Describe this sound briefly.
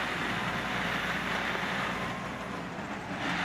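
Large wheel loader's diesel engine running as it tips a bucketful of material into a steel hopper.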